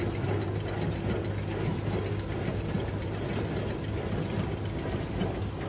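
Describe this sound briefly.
Tractor engine and small square hay baler running steadily at close range while baling.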